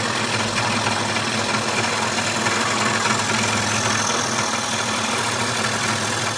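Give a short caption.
Makita scroll saw running steadily, its reciprocating blade cutting through wood.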